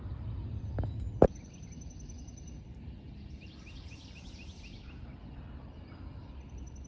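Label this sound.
bird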